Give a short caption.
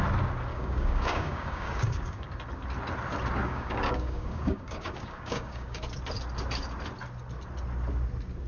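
Fishing boat's engine humming steadily, under wind and sea rushing that swells and fades, with many scattered sharp clicks and knocks of tackle and gear on deck.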